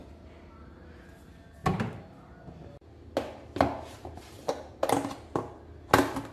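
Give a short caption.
A plastic food container and a wooden cutting board being handled on a stainless steel sink drainboard: about a dozen sharp, separate knocks and clatters.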